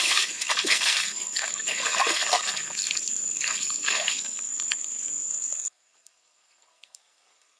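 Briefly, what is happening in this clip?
Outdoor work sounds in several short takes: water splashing, and a stiff broom sweeping a packed-earth floor in noisy strokes, over a steady high-pitched whine.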